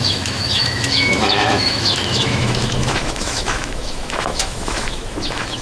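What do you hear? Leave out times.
A flock of sheep and goats bleating, with two calls.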